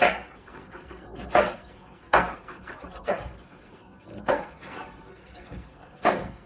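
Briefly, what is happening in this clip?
Kitchen knife dicing raw beetroot into small cubes on a white plastic cutting board: about eight separate knife strikes against the board, irregularly spaced.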